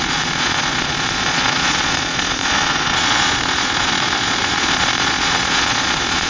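MIG-MAG welding arc burning as a mixed arc, between short arc and spray arc: a steady hiss with faint scattered crackles. It is the sound of an unstable arc that throws a lot of spatter.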